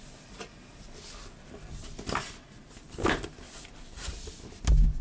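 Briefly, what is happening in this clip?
Scattered knocks and dull thumps of someone rummaging for and handling a cardboard product box.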